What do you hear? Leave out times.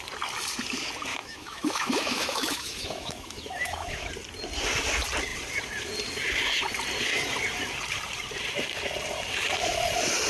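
Hands splashing and sloshing in shallow, muddy pond water while feeling for fish by hand, with irregular splashes and small trickles of water.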